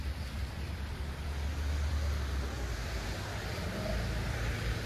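City street traffic: a heavy vehicle's low engine rumble that fades about two and a half seconds in, over a steady hiss of tyres on the road.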